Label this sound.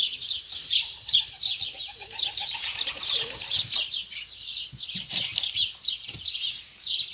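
birds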